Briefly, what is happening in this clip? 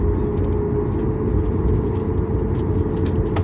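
Airliner cabin noise while taxiing: the jet engines at low thrust make a steady low rumble with a constant hum, with a few faint ticks now and then.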